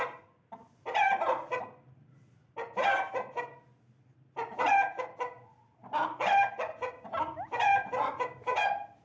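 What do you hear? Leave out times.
Chicken calling over and over.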